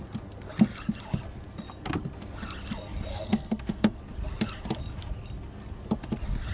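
Spinning reel being cranked while fighting a hooked jack on a hard-bent rod, with irregular clicks and knocks of the tackle over a steady low rumble.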